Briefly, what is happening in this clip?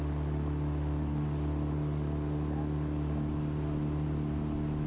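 Honda 8 hp twin-cylinder four-stroke outboard running steadily at a constant speed, pushing a loaded aluminum boat, over a hiss of rushing water.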